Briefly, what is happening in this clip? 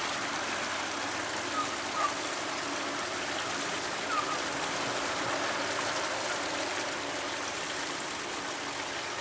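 Steady rush of running water.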